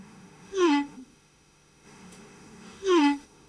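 Two short meow-like calls, alike in shape and falling in pitch, about two seconds apart.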